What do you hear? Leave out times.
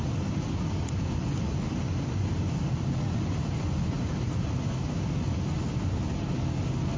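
Jet airliner cabin noise during descent on approach: a steady low rumble of engines and rushing airflow heard from a window seat over the wing.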